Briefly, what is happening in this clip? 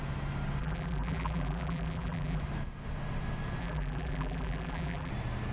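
Daewoo BF106 bus's DE08TIS turbocharged straight-six diesel running under way, heard from inside the cab near the front, with a steady engine drone and road noise.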